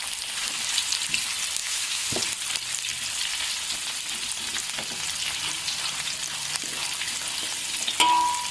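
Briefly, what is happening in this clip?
Sliced onions, shallots, garlic and chillies sizzling in hot oil in a steel wok, stirred with a silicone spatula.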